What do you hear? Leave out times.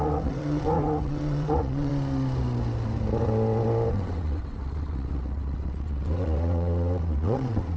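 Motorcycle engine running under way, its pitch rising and falling repeatedly as it accelerates and eases off, over a steady low hum.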